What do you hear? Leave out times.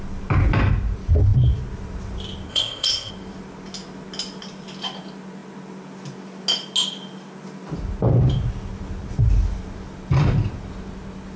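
Kitchen handling sounds: scattered knocks, taps and clinks of utensils and containers being set down and handled on a wooden worktop, a few with a dull thud, over a faint steady low hum.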